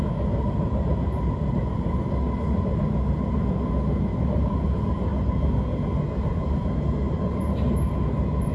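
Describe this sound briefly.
Singapore MRT C151 metro train running along the track: a steady, loud rumble of wheels and running gear, with a faint whine that slowly falls in pitch.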